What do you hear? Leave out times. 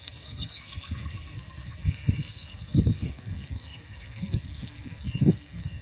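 Insects trilling steadily at a high pitch with a fast pulse, stepping up and down in strength a couple of times.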